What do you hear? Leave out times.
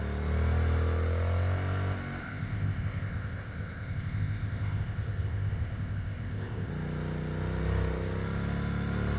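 Triumph Speed Twin's parallel-twin engine and exhaust running under way, the revs climbing and dropping back several times.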